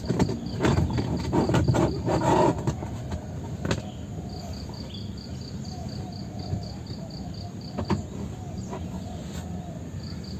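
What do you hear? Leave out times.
Plastic dashboard trim clicking and knocking as it is pried off with a trim removal tool.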